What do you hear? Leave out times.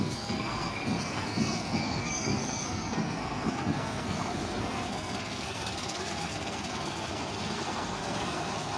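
Mine-train roller coaster cars rolling along the track through a dark tunnel: a steady rumble and clatter of wheels on rails.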